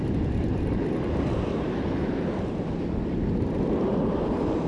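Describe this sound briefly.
Ocean surf breaking and washing over a rock ledge, with wind buffeting the microphone.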